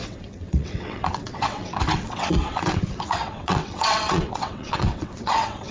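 Handheld needle meat tenderizer (Jaccard) pressed again and again into raw chicken drumsticks on a plastic cutting board: a string of irregular clicks and soft knocks, about two a second, as the blades punch through the skin.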